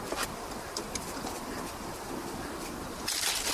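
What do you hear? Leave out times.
Clicks, knocks and clatter of hands working on a VW Beetle engine's fan belt, pulley and distributor leads. The sound comes in short bursts, broken by several sudden cuts.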